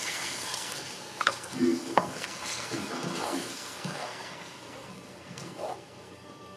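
Sliced onions frying in hot oil in a nonstick frying pan, sizzling steadily while a wooden spoon stirs and knocks against the pan. A blended puree is poured in about halfway, and the sizzle softens after it.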